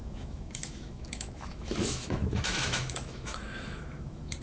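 Scattered clicks from a computer keyboard and mouse, single taps and short clusters of a few in a row.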